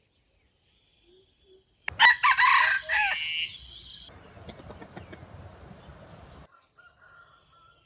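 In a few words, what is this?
rooster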